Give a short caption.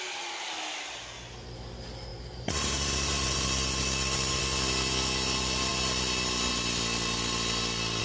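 Angle grinder cutting through the bent, mushroomed ends of steel pins in an old plow wheel hub, its motor whining steadily.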